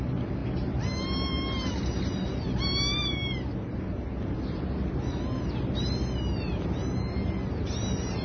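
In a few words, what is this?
kitten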